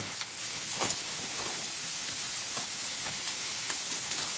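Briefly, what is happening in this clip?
Red-legged partridge call bird (reclamo) calling.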